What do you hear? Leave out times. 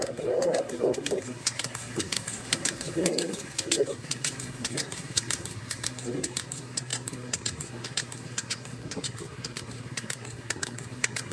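Motorcycle engine running at a steady speed.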